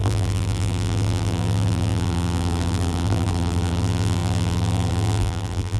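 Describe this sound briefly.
2005 Honda Foreman 500 ATV's single-cylinder engine running just after being brought back to life.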